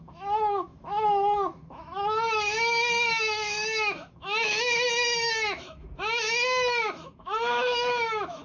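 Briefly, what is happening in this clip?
Newborn baby crying hard.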